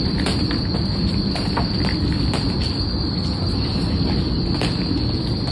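Night insects trilling on one steady high note throughout, with a few soft footsteps.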